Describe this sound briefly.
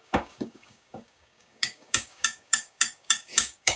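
Ball-peen hammer striking a small sheet-steel rose petal against a wooden stump, in runs of sharp metallic blows.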